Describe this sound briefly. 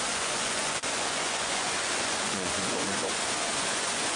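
Tall man-made indoor waterfall pouring down a planted mountain inside a glass dome: a steady, unbroken rushing hiss of falling water. Faint voices sound under it.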